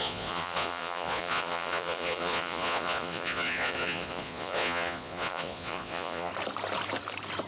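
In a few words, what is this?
water splashing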